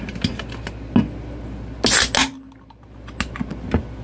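A 24 oz aluminium beer can being cracked open: small clicks of fingers on the pull-tab, a sharp click about a second in, then a short hiss of escaping gas ending in a snap about two seconds in as the tab opens.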